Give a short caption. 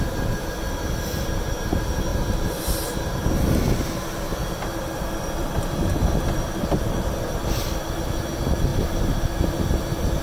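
Golf cart driving along a paved road: a steady whine of several held tones from its drivetrain over a low, fluctuating rumble of tyres and air.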